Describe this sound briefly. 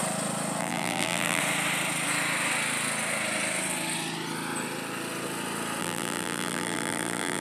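John Deere riding lawn mower engine running hard under load.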